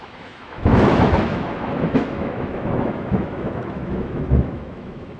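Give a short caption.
Thunderstorm: steady rain falling.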